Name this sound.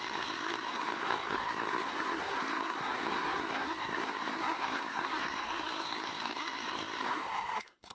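milling machine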